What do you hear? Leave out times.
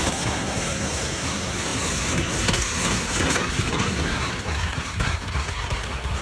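Heavy wind rush on the microphone and road noise from a moving vehicle, with tractor engines running steadily underneath.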